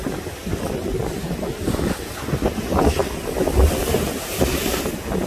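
Sea waves breaking over black volcanic rocks, with wind buffeting the microphone in a heavy, uneven rumble throughout. A brighter hiss of breaking surf swells about three and a half seconds in.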